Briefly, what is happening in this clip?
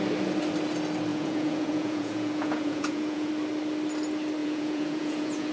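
A steady machine hum holding one constant tone throughout, with scattered light clicks and clinks of small metal engine parts being handled and fitted into a motorcycle crankcase by hand.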